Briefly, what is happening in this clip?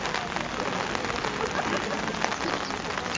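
Steady patter of rain, an even hiss full of small drop ticks, with faint voices in the background.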